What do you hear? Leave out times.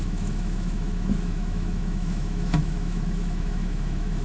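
A steady machine hum with several constant tones.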